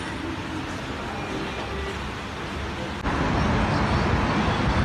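Steady ambient noise of a metro station concourse, cutting abruptly about three seconds in to louder city street noise with road traffic running.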